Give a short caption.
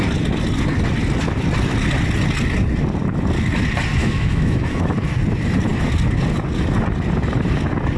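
Pakistan Railways GRU-20 diesel-electric locomotive working hard as it pulls a passenger train away, heard from the leading coach: steady engine and wind noise with wheels clattering over the rails.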